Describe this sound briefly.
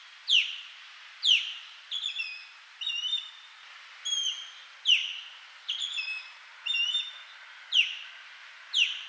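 Osprey calling.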